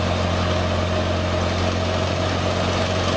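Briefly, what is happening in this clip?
Bandit 2800SP stump grinder's Caterpillar four-cylinder diesel engine running steadily.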